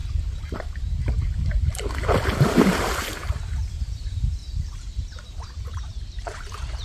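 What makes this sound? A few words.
fish splashing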